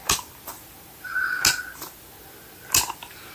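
Three sharp clicks, just over a second apart, over near silence, from a hand handling a water-filled squishy ball close to the microphone.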